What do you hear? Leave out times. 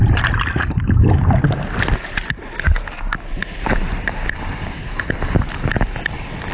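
Ocean water rushing and splashing around a surfboard as a surfer paddles into a breaking wave and rides its whitewash, with sharp crackling spatters of spray hitting the microphone.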